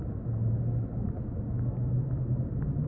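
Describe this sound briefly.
Low, steady engine hum from a motor vehicle, growing gradually louder, with a few faint clicks.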